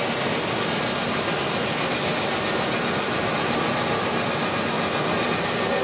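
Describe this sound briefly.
Vintage sawmill running, belt-driven from a Burrell steam traction engine, with a steady, unbroken mechanical din from the mill machinery.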